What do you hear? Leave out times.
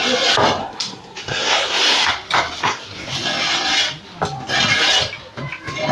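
Knives scraping and rasping in repeated, irregular strokes with sharp metallic clicks, as men skin and cut up a slaughtered sacrificial animal.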